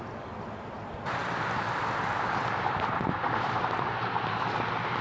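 Outboard motor on an aluminium jon boat running steadily as the boat moves on the water. It jumps louder about a second in, and a few sharp knocks come near the middle.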